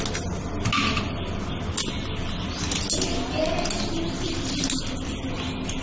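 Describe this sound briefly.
Metal hinged hand-held lemon squeezer pressing lemon halves: several sharp metallic clicks and clacks as the handles are worked.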